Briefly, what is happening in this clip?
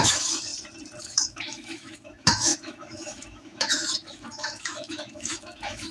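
A metal fork scraping and clinking against a stainless steel mixing bowl in irregular strokes, mixing a thick ricotta cheese filling.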